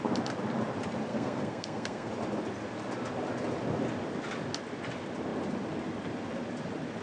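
Heavy rain falling during a thunderstorm, with a long roll of thunder that swells in at the start and rumbles on. Scattered sharp ticks of drops land close by.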